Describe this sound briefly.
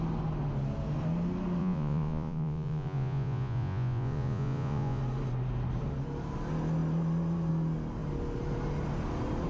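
BMW 318ti Cup race car's four-cylinder engine running hard at racing speed, its pitch climbing and falling repeatedly with throttle and gear changes.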